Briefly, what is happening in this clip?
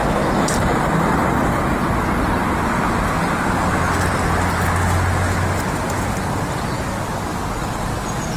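Steady hum of distant road traffic, easing off slightly later on.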